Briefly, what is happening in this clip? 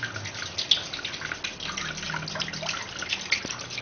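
Water running from a hose and splashing onto a small homemade bottle turbine, a steady hiss broken by irregular splashes and drips.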